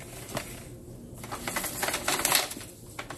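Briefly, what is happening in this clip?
Power cord of a Hoover WindTunnel 3 Pro upright being pulled out and reeled back in by its cord rewinder: an irregular run of plastic clicks and rattles with the cord scraping through the housing. The rewinder is slow, and the cord is being worked in and out to make it retract better.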